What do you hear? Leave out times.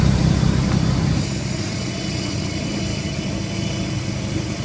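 Road traffic.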